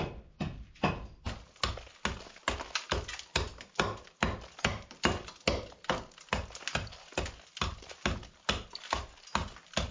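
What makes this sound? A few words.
hammer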